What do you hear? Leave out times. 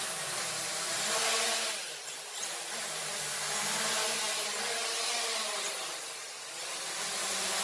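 Small toy quadcopter's electric motors and propellers whirring, the pitch rising and falling with the throttle.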